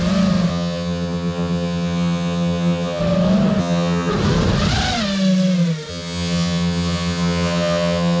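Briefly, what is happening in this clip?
5-inch FPV racing quadcopter's brushless motors (AMAXinno 2306 1750KV on 6S, spinning Gemfan 5136 props), heard from its onboard camera: a steady motor whine whose pitch wanders up and down with the throttle.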